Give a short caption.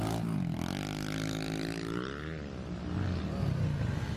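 Pit bike engines, 110cc four-stroke singles, revving up and falling back again and again as the bikes ride the dirt track, with more than one bike heard at once.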